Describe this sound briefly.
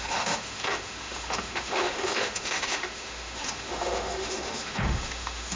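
Wire whisk stirring a cream sauce in a stainless steel pot, its wires clinking and scraping against the pot in a quick run of strokes.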